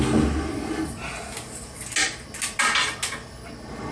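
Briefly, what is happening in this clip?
A heavy steel rotary axis unit being set down and shifted into place on a metal mill table: scattered clunks and scrapes of metal on metal.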